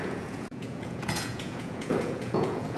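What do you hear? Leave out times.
Scattered clinks, taps and knocks of pharmacy lab ware being handled on benches, porcelain mortars, glass jars and balance parts, some ringing briefly.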